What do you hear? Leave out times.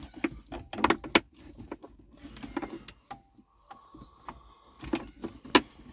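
Irregular sharp clicks and taps of hands working wiring under plastic trim: insulated spade connectors being pushed onto the terminals of a 12-volt accessory socket, with the plastic console panel knocking and rustling.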